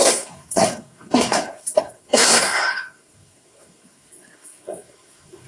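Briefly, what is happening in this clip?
Steel ladle scraping and knocking against a metal kadai while stirring masala powder into a fried onion-tomato base.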